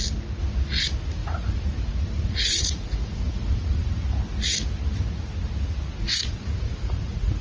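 Scissors snipping through a puppy's fur as its coat is trimmed: about six short, crisp snips one to two seconds apart.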